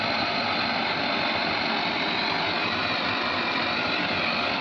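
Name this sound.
blowtorch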